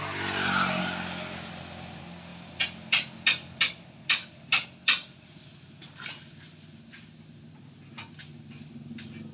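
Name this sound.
road traffic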